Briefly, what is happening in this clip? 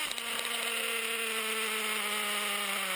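Traxxas Revo's 3.3 cc two-stroke nitro engine running, heard close from a camera on the chassis.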